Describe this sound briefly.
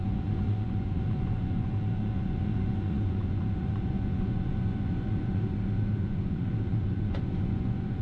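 Cabin noise of a Boeing 777-300ER climbing after takeoff, heard from inside at a window seat: the steady, loud rumble of its GE90-115B engines at climb power mixed with airflow.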